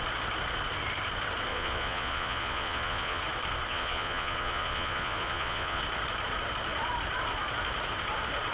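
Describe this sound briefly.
Steady hum and hiss of background noise, with a few faint clicks.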